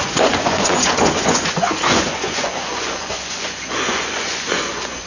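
A Labrador puppy scuffles and knocks about while playing with a plush toy on carpet. Near the end, the toy's squeaker squeaks twice in quick succession.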